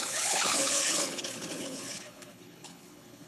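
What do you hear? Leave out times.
A Zero electric dirt bike passing close by over a jump.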